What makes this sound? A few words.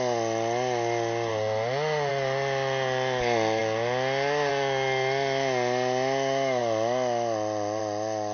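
chainsaw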